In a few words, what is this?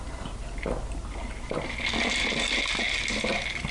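eating and drinking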